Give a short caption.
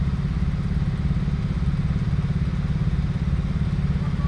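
Heavy diesel engine running steadily at low revs, a deep constant drone, with faint voices in the background.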